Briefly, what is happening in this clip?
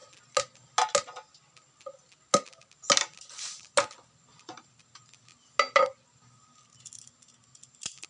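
Machete blade knocking, chopping and scraping on a green bamboo branch against a wooden stool top.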